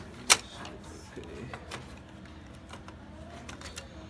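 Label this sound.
computer parts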